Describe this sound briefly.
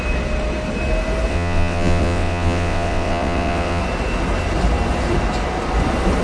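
Hong Kong double-decker electric tram running along its track, heard from on board.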